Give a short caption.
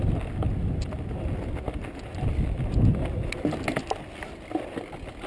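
Mountain bike ridden over a rough dirt trail: a low rumble of tyres on the ground with scattered clicks and rattles from the bike over stones and brush.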